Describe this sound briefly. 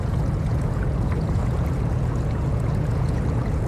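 Steady outdoor ambience of rushing river water with a low rumble underneath.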